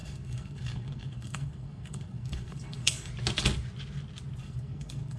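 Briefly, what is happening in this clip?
Hand wire stripper working on 12-gauge battery leads, with the wires handled by hand: scattered small clicks and rustles.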